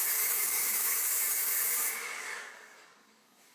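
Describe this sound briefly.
Paint sprayer hissing steadily while spraying semi-gloss white paint.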